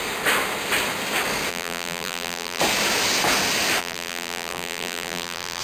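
Lionel O27-gauge toy train with a die-cast steam locomotive running on its three-rail track: a steady motor whir with wheels clicking over the track joints about twice a second, the clicks spreading out later on.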